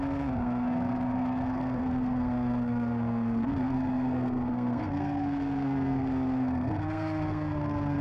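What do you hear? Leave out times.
Suzuki GSX-R1000 inline-four engine pulling under load on a winding road. The revs climb and fall with several abrupt pitch steps at gear changes, ending in a long, slow drop in pitch.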